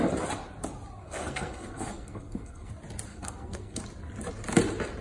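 Cardboard package being worked open by hand: soft rustling and scraping with scattered light clicks, and a sharper knock near the end.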